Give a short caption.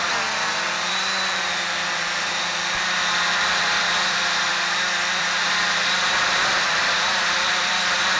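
Multirotor drone's electric motors and propellers buzzing steadily, close to the microphone, with a high whine over a low hum. The pitch shifts slightly as the throttle changes.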